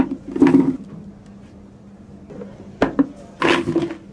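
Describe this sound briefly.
Drink-making at a counter with plastic blender cups: soft pouring and handling over a low steady hum.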